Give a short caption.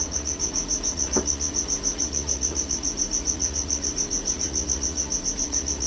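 Steady high-pitched insect trilling, like a cricket's, with a low hum pulsing evenly beneath it and a few soft clicks.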